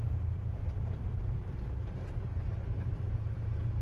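Polaris Ranger Crew side-by-side UTV driving, its engine and drivetrain giving a steady low rumble with road and wind noise over it.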